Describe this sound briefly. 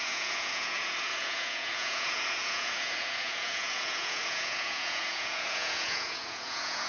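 Electric angle grinder with a sanding disc running steadily against wooden boat planks, sanding the boards.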